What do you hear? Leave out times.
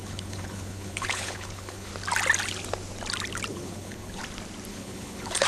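Lake water lapping and splashing in small, irregular splashes, over a steady low hum.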